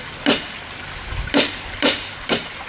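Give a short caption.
Hammer driving nails into wooden planks.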